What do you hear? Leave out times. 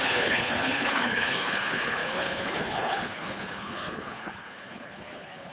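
Racing snowmobile engines revving, their pitch rising and falling with the throttle, with a hiss of tracks on snow.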